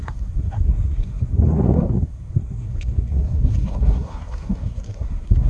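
Kayak paddle strokes swishing and splashing in the water, the loudest about two seconds in, over a steady low rumble of wind on the microphone.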